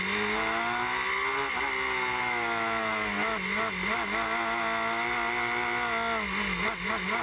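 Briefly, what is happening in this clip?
Open-wheel single-seat race car's engine heard on board while lapping.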